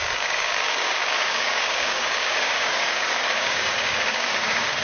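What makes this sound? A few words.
rotary tool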